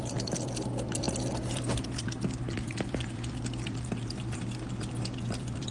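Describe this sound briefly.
A cat lapping at water in a bathtub drain: a quick, irregular string of small wet clicks and trickles over a steady low hum.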